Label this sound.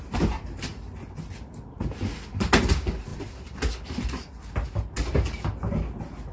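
squeaky toy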